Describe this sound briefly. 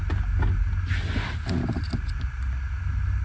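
Plastic wiring connector and wires of a VW T4 ignition switch being handled and unplugged: small scattered clicks and rustling.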